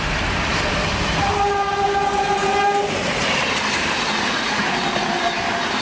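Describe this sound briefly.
WDM2A diesel-electric locomotive with an ALCO 16-cylinder engine, sounding its horn in several blasts on two notes as it approaches at speed.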